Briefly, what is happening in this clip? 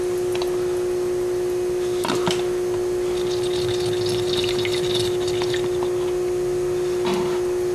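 Automatic transmission fluid poured from a plastic jug through a funnel into a car's power steering reservoir, trickling and splashing in three short spells, with two sharp knocks in between. A steady hum runs underneath.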